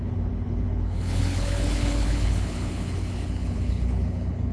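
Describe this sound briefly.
NJ Transit commuter train of Comet coaches rolling slowly along the platform.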